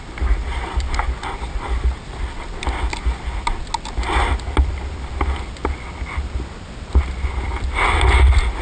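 Board or ski edges hissing and scraping over snow during a downhill run, in uneven swishes, with low wind buffeting on the camera's microphone. A single sharp click about four and a half seconds in, and a longer, louder scrape near the end as the rider turns across the slope.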